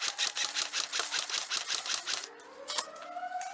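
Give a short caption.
Airsoft electric rifle firing on full auto.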